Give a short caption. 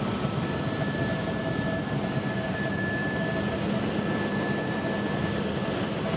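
Helicopter cabin noise in flight: a steady drone of the rotor and engine with a constant high whine.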